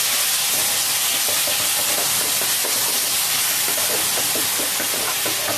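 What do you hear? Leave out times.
Pav bhaji sizzling on a hot buttered tawa (flat griddle), a steady hiss that starts abruptly, with a spatula scraping and tapping against the pan.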